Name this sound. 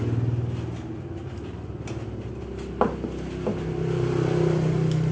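screwdriver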